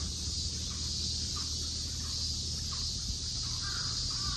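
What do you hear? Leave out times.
A crow cawing in four runs of quick repeated caws, over a steady high-pitched drone of insects.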